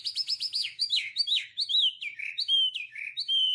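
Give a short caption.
Chinese hwamei (Garrulax canorus) singing: long, loud runs of rapid, varied whistled notes.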